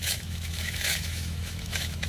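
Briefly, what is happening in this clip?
Dry corn leaves and husks crackling and crumpling in irregular snaps, over a steady low rumble.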